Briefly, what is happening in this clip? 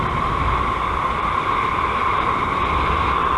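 Steady rush of airflow over the camera during paraglider flight.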